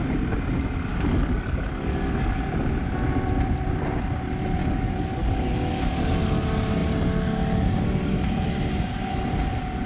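Wind rushing over the microphone and road noise from a bicycle riding along a street, with a few steady tones over it.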